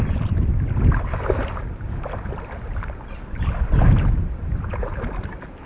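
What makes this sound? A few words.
wind, water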